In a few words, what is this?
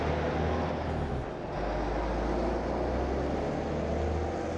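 bus engine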